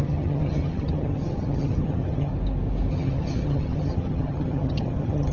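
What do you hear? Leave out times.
Steady low rumble inside a car's cabin.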